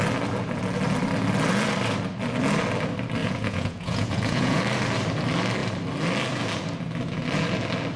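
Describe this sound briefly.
Plymouth Superbird's V8 engine idling with a steady note.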